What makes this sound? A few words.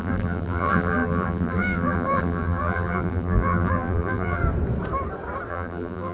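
bird flock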